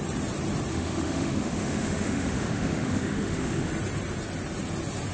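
Bangladesh Railway intercity train of PT INKA passenger coaches rolling past while pulling out of the station: a steady rumble of wheels on rail.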